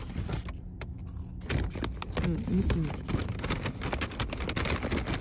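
Paper takeout bag rustling and crinkling as a hand digs in and pulls out a cardboard burger box, with many sharp crackles from about two seconds in.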